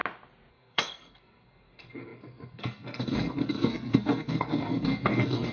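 A metal spoon clinks twice against a stone mortar as peppercorns are tipped in. From about two seconds in, a stone pestle grinds the peppercorns against the volcanic stone mortar: a gritty rubbing full of small cracks as the corns break.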